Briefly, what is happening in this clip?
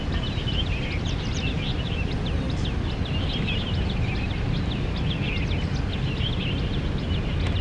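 Open-air field ambience.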